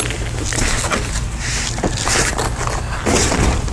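Handling noise from a zippered soft carrying case being lifted off a table and set aside: a few light clicks and rustles, then a couple of dull thumps near the end as it is put down.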